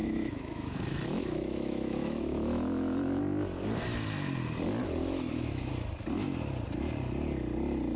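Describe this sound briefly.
Motocross bike engine heard on board while riding a track, revving up and down with throttle and gear changes, the throttle shutting off briefly several times.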